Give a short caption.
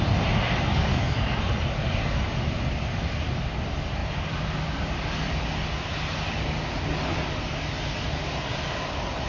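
Boeing 737-500's twin CFM56-3 turbofan engines at takeoff thrust: a loud rumble that fades steadily as the airliner rolls away down the runway and climbs out.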